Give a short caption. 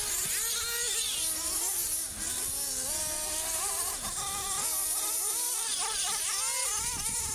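Several nitro RC buggies' small glow-fuel engines buzzing at high pitch, overlapping and revving up and down as the cars race around the track.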